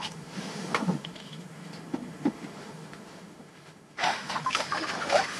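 Water splashing and sloshing in an ice-fishing hole, starting suddenly about four seconds in, after a few light clicks.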